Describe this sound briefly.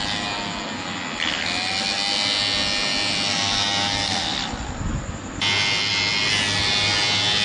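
Small DC motor of a homemade 12-volt drill whining at speed while drilling. Its pitch dips and recovers several times as the bit is loaded.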